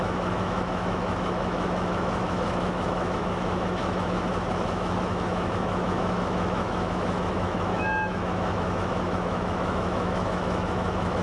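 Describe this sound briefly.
Diesel locomotive engines at a station.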